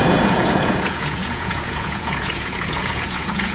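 Propane burner of a turkey fryer hissing, then falling away about a second in as the tank valve is closed and the flame goes out. A softer steady hiss from the pot of hot frying oil remains.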